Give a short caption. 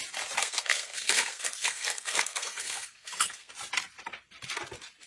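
Crisp, flaky flatbread crackling and crunching as it is torn apart by hand.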